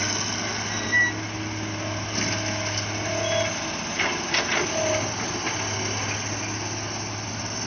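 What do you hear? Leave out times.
Diesel engines of dump trucks and a CAT E120 excavator running steadily as a Nissan UD dump truck drives up and the excavator works, with scattered knocks and clanks.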